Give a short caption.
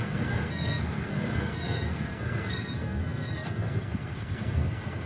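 Steady low engine and road rumble heard from inside a moving bus.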